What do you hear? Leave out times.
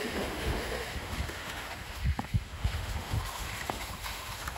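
Small waves lapping softly at a sandy shoreline as a steady wash of water noise, with irregular low thumps mixed in.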